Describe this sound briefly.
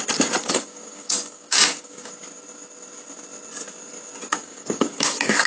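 Handling of a Canon EOS 650D DSLR body.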